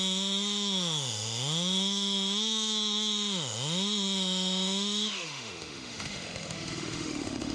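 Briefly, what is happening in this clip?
Modified Makita/Dolmar 7900 79cc chainsaw cutting through very hard, dense red gum eucalyptus at full throttle.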